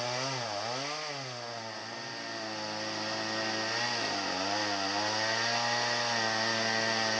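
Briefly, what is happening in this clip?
Two-stroke chainsaw cutting the felling notch, its pitch wavering under load.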